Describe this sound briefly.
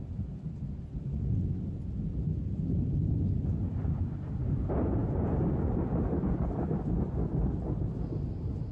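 Thunder: two long rolling peals.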